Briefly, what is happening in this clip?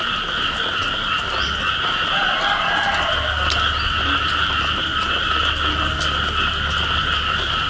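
Dense, steady chorus of frogs calling after rain.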